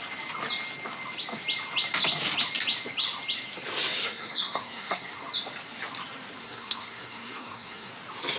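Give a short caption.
Rural outdoor ambience.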